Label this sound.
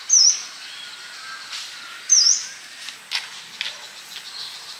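bird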